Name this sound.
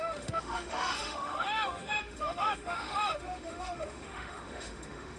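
crowd voices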